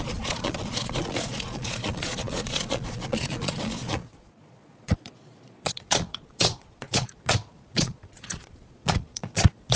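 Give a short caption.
Hands squishing slime.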